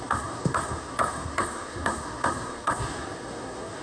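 Table tennis ball in a rally, bouncing alternately off the rackets and the table: seven sharp clicks a little under half a second apart. They stop about three seconds in as the rally ends.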